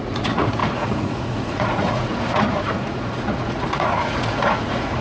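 A spoon stirring and scraping rice in a metal pot on the stove, in irregular strokes about once or twice a second, over a steady frying hiss.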